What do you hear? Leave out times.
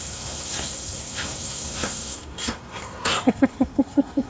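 Garden hose spray nozzle hissing steadily as it sprays water onto a small dog and a wooden deck.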